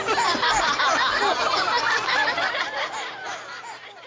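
Several voices, children and adults, laughing and giggling together, fading out toward the end.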